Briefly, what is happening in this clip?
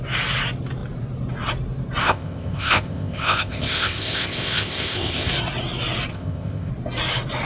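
Plastic hand float rubbing across a wet acrylic super fine stucco finish coat on a foam board, in many short strokes with a couple of brief pauses.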